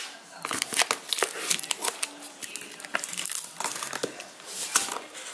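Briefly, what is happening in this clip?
Scissors snipping through clear plastic wrap and packing tape on a cardboard box, with crinkling plastic and sharp clicks of the blades.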